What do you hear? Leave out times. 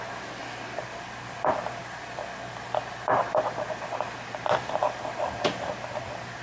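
Sharp taps of a glue marker's tip dabbed against a stretched canvas, some single and some in quick runs of several taps.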